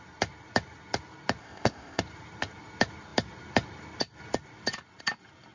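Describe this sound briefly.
Hand hammer striking a red-hot steel knife blade on a small steel anvil block.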